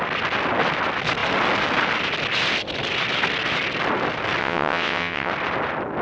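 Skis hissing and scraping through snow, with wind rushing over the microphone of a head-mounted camera as the skier moves downhill. The noise dips briefly a few times.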